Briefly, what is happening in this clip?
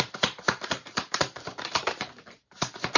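A deck of tarot cards being shuffled by hand: a quick, dense run of card flicks and clicks.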